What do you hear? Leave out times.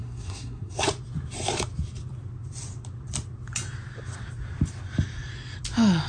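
Light clicks, taps and rustling from hands handling small acrylic tarantula enclosures and their lids.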